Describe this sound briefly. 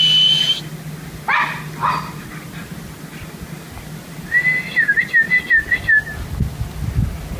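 Boxer puppies whining, yipping and barking in play: a wavering high whine.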